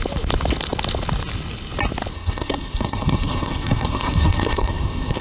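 Mountain bike rolling fast down a rough forest trail: tyres crackling over dead leaves, twigs and stones, with irregular clicks and rattles from the bike and one sharper knock about one and a half seconds in.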